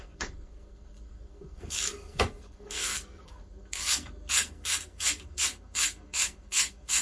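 Hand socket ratchet clicking as it works a bolt on a Mazda MX-5 Miata engine block: a few uneven rasping strokes, then about a dozen quick, even strokes in the second half, two or three a second.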